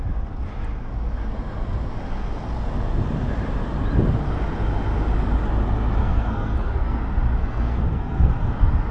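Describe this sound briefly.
Steady rush of wind on the microphone and road noise from a bike being ridden along a street.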